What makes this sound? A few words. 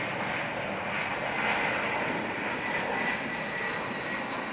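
jet engine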